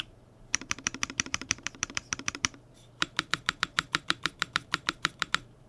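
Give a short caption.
Typing on a Tess65 mechanical keyboard with clacky Keygeek Kyubi linear switches in a top-mounted aluminum plate with no foam.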